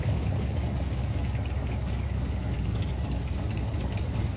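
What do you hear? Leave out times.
A group of Harley-Davidson V-twin motorcycles running at low speed as they ride out in a line, a loud, steady low engine rumble.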